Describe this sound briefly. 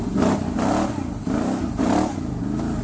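Can-Am Outlander 800R Max's Rotax V-twin engine through an HMF slip-on exhaust, revving up and easing off as the ATV is ridden.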